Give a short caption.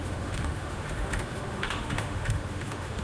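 Typing on a computer keyboard: a run of irregularly spaced key clicks as a short name is entered.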